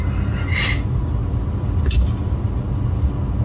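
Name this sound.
folding knife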